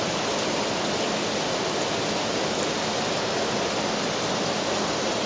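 Steady, unbroken hiss of running water from aquarium filtration and water flow.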